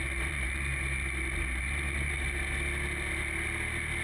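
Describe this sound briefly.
Motorcycle engine running at road speed, heard from on the bike with steady wind rush.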